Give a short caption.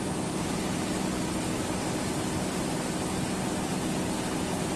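Loud, steady engine drone at constant speed, a low multi-toned hum over even noise, without change.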